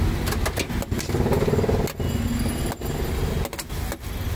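Street traffic with a motor vehicle engine running: a steady low rumble, with sharp clicks and knocks scattered through it.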